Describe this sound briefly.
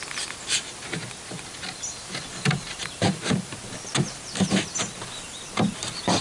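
Cordless drill driving screws into tongue-and-groove cladding boards.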